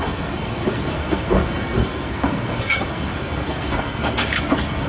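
Metal tongs clinking against a porcelain bowl while serving stir-fried food: a sharp ringing clink about three seconds in and a few lighter taps after, over a steady low rumble of commercial-kitchen background noise.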